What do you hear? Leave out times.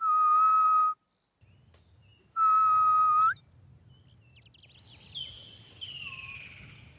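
Grey-headed bushshrike calling.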